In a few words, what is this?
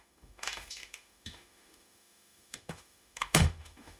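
mop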